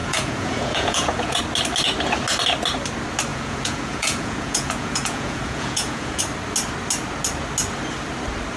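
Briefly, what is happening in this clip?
Chopsticks clicking and tapping against the pot rim and ceramic bowl as instant noodles are scraped out of a small electric cooking pot.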